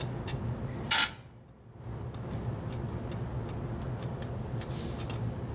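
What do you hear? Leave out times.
Hand tools working on a car's rear wheel hub: light metallic ticking throughout.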